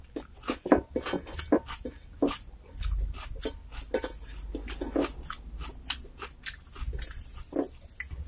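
Close-up eating sounds: fingers squishing rice and curry on a paper plate, along with chewing, heard as a quick, irregular run of short clicks and smacks.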